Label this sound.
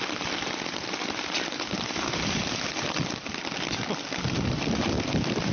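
rain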